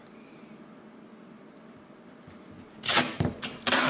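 Duct tape being pulled off the roll in two quick, loud rips about three seconds in.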